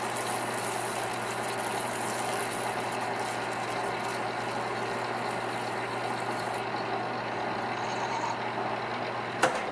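Wasino LR-55A lathe running with a steady hum while a turning tool cuts a metal workpiece, the chips peeling off with a steady hiss. About three-quarters of the way through the cutting hiss drops away as the tool leaves the cut and the spindle keeps running; a single sharp click comes near the end.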